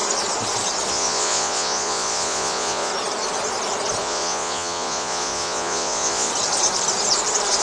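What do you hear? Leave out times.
Bees buzzing under a dense, continuous chorus of high chirping that keeps a steady level throughout.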